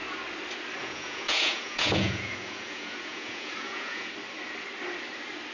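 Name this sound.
cooking pot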